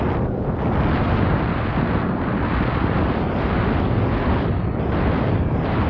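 Wind buffeting an action camera's microphone as a mountain bike rolls along a paved path: a loud, steady rush that swells and dips in gusts.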